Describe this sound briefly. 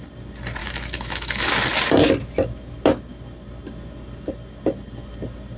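Plastic packaging rustling and crinkling as a laptop charger is unwrapped and handled, with scattered light clicks and knocks on a wooden tabletop.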